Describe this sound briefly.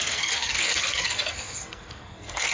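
Feiyue FY01 RC truck, converted to a brushless motor and rear-wheel drive, driving on concrete. The motor whines up and down in pitch as the throttle is worked.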